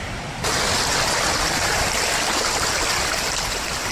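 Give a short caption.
Small mountain stream rushing over rocks.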